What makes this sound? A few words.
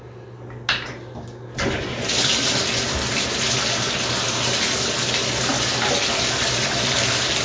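bathtub faucet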